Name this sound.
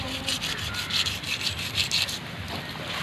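fish scaling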